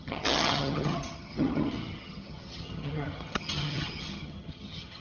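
Plastic RJ45 keystone jack being pressed shut over an Ethernet cable by hand: a loud snap about half a second in, then handling rustle and a sharp, quieter click about three and a half seconds in.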